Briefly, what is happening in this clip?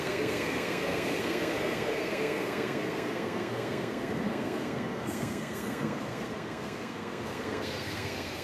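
Hyundai Rotem Series 2000 electric multiple unit.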